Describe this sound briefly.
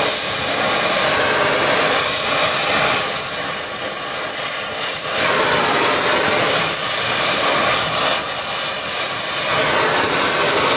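Oxy-fuel cutting torch flame hissing steadily as it heats a wrapped steel collar to glowing. The hiss swells and eases a few times as the torch is moved.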